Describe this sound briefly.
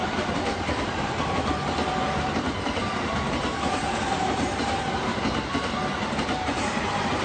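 Electric commuter train running past on the line below, a steady rumble of wheels on rail.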